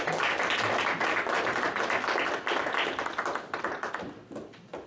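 A small audience applauding, many hands clapping at once, the clapping thinning out and dying away near the end.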